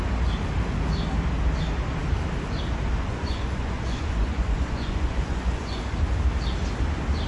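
Steady low outdoor rumble, with a small bird giving faint, short high chirps over it, roughly once or twice a second.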